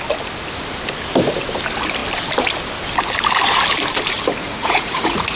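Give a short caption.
A small boat being paddled through still water: irregular paddle splashes and sharp knocks against the hull.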